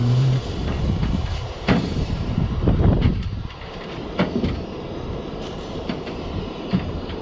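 Gas soldering iron at work on a zinc gutter seam: a rushing burner noise that rises and falls, with scrapes and clicks as the iron and tin solder stick are worked along the metal.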